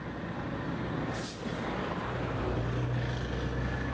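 Traffic noise dominated by a large vehicle's engine running. A short hiss comes about one and a half seconds in, and a deeper engine hum swells in about halfway through.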